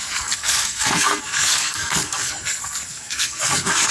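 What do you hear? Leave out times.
Irregular rustling and crackling of leaves and thin plastic as a soft-drink-bottle fruit picker on a pole is worked up around a guava hanging among the branches.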